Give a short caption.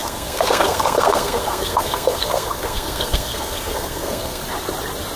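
Irregular splashing of water as a small carp hooked on ultralight tackle thrashes at the surface.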